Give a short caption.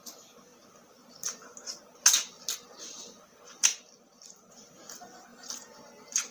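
Close-miked chewing: a string of irregular wet mouth clicks and smacks as a person eats grilled street food and rice.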